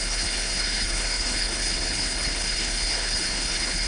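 Magirus fire engine running its water pump, a steady engine drone.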